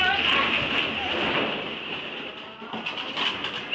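Plastic ball-pit balls clattering and rustling as people move through them, a dense noisy clatter. High-pitched squealing voices come at the start and again near the end.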